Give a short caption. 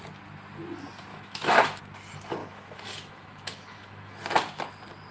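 Packing tape and brown paper wrapping being torn from a parcel by hand.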